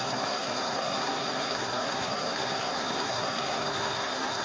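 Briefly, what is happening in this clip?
Kearney & Trecker milling machine running with its carbide-insert face mill cutting across a cast iron casting: a steady machine hum with several steady tones.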